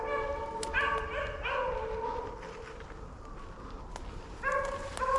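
A pack of beagles baying in overlapping voices while running a rabbit's track, having just picked the scent back up. The voices thin out for a couple of seconds in the middle and rise again near the end.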